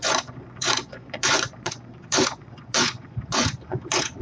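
Ratcheting socket wrench being swung back and forth to tighten a nut: a short burst of pawl clicks on each stroke, about eight bursts roughly half a second apart.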